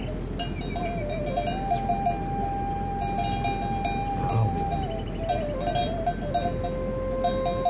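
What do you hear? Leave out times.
Bells on a grazing flock clinking at irregular intervals, over a faint held tone that wavers in pitch.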